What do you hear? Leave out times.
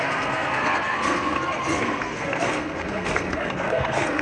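Football stadium crowd in the bleachers chattering, many voices overlapping at a steady level.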